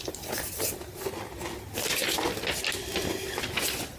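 Sheets of paper being handled, with faint irregular rustling and crinkling that picks up about halfway through.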